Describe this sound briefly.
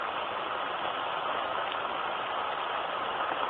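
Steady background hiss with a faint high hum running under it, unchanging, with no distinct knocks or cuts.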